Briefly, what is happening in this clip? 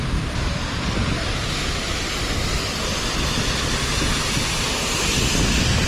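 Rainy street ambience: a steady hiss of rain and traffic on wet pavement, with wind buffeting the microphone.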